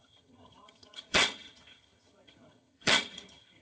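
Two .22 LR rimfire rifle shots about a second and three quarters apart, each a sharp crack with a short tail.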